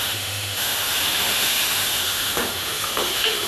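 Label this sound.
frying pan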